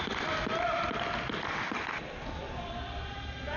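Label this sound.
hand clapping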